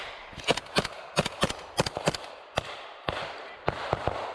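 Rifle fire from several soldiers: about fifteen sharp single shots at an uneven pace, some coming close together, each with a short echo among the trees.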